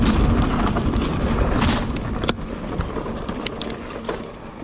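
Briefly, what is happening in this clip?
Wind buffeting a handlebar-mounted action camera's microphone and a mountain bike's tyres rolling over dirt and loose stones on a downhill trail, with frequent knocks and rattles from the bike over bumps.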